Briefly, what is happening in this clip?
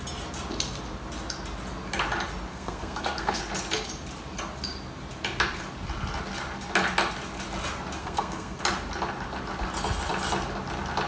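Hands working the steel strings at a 12-string acoustic guitar's headstock, seating them on the tuning posts: scattered light metallic clicks and rustles.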